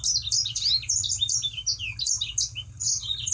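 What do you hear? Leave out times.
Songbird known to Indonesian bird keepers as the sanger, singing in full voice (gacor).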